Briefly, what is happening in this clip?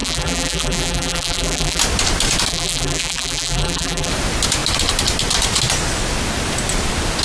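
Typing on a computer keyboard: quick runs of key clicks in several bursts.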